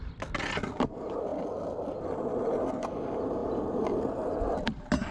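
Skateboard push-off with a few knocks, then polyurethane wheels rolling with a steady rumble over rough concrete. Near the end come a sharp pop and a clatter as the board hits the round rail for a 50-50 grind and comes back down.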